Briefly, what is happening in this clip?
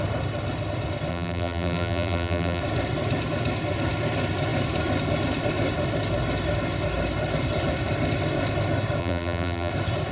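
060-DA1 (LDE2100) diesel-electric locomotive with its Sulzer diesel engine running steadily while shunting.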